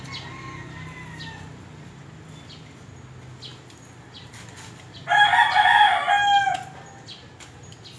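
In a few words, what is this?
rooster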